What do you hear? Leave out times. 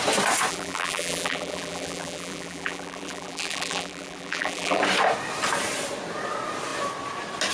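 Pages of a glossy paper magazine being turned and smoothed flat by hand: several soft paper swishes and rustles, in clusters.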